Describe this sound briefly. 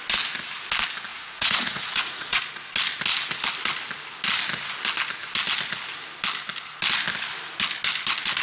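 'Rock'n Roll' 100-shot fireworks battery firing.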